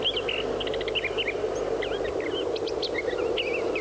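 Small birds chirping and twittering in a busy chorus of short, quick calls, over a steady low hum.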